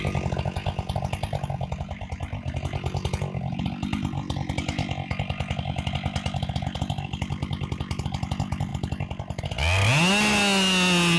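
Husqvarna 592 XP two-stroke chainsaw idling with a fast, even putter. About nine seconds in it is revved sharply to full throttle and held at a high, steady scream. Near the end the pitch sags a little as the chain bites into the trunk.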